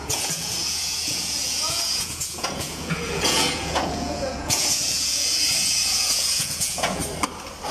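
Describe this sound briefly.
Butter tub filling and sealing machine running.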